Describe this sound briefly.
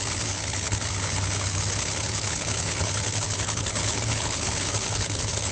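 Supercharged nitromethane Funny Car engines idling at the starting line: a loud, steady, rough running without revving.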